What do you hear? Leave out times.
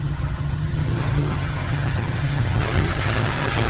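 Motorcycle engines revving and running over rough ground.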